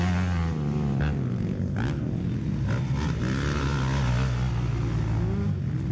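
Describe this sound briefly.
Motocross dirt bike engines revving hard as the bikes ride the track, the pitch climbing and dropping again and again through the gears.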